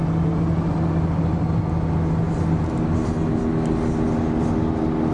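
Car engine and road noise heard from inside the cabin while driving, a steady hum whose engine note changes about two and a half seconds in.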